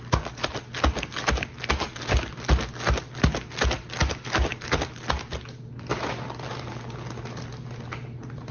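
Chicken pieces deep-frying in hot oil, crackling steadily over a low hum, with a run of quick knocks about three a second that stops about five and a half seconds in.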